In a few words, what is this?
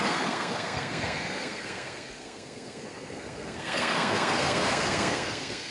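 sea waves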